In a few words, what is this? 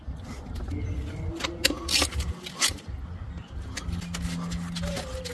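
Allen wrench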